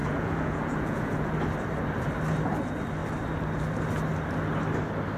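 Passenger ferry's engine running steadily under way: a constant low hum under an even rush of noise.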